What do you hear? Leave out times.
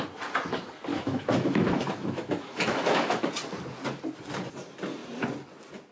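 Hurried rummaging through furniture: drawers and cupboard doors pulled open and shut.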